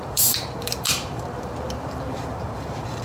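Kitchen scissors snipping: a quick cluster of three or four sharp snips a little under half a second in, the last one the loudest.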